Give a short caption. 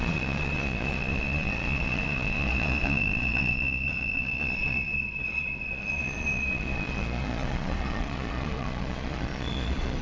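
Freight cars of a long freight train rolling past, with no locomotive in the sound: a steady low rumble of wheels on rail.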